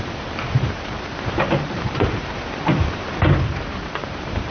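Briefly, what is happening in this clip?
Steady hiss and crackle of an old 1931 optical film soundtrack, with a handful of irregular knocks and clicks.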